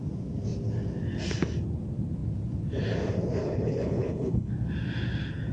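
Breathing close to the microphone, two breaths about two and a half and four and a half seconds in, over a faint low hum, with a light click a little after one second.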